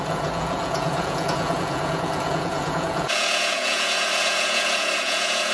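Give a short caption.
Janome domestic sewing machine running steadily as it stitches a seam.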